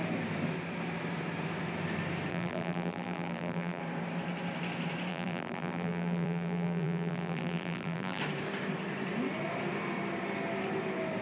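Scania K280UB bus heard from inside the passenger cabin while driving: the rear-mounted Scania DC9 9-litre inline five-cylinder turbo diesel gives a steady drone, and the ZF Ecomat automatic adds whines that glide up and down in pitch. A brief hiss comes about eight seconds in.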